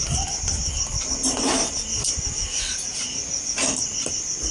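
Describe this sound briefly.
Soft rustles and scrapes of tailor's chalk and hands moving over folded blouse cloth, with scattered light taps and clicks. Behind them, a steady high insect trill.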